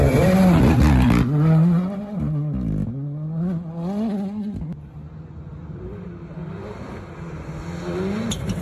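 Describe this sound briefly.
Rally cars passing flat out one after another, one of them a Škoda Fabia.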